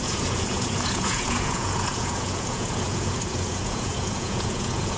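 Stuffed tinda gourds and minced-meat keema sizzling faintly in a kadhai on low heat, as the last of the sprinkled water cooks off.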